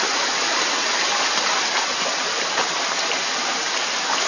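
Shallow rocky creek running steadily over stones, with a few small splashes as a dog wades through the water.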